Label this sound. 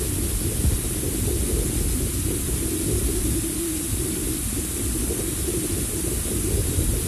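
wind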